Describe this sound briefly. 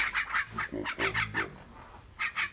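Caged Javan mynas (jalak kebo) calling in harsh, rapid chattering bursts of quickly repeated notes, several bursts in a row.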